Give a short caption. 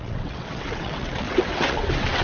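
Small boat's motor running steadily.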